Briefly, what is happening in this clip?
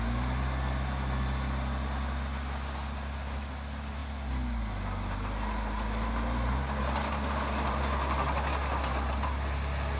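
Diesel engine of a Komatsu D20P bulldozer running under working load.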